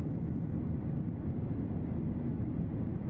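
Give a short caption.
Steady engine and airflow noise inside the cabin of a Boeing 737-900ER climbing after takeoff, its CFM56-7B turbofans at climb thrust. A dense, even, low rumble with no change in pitch.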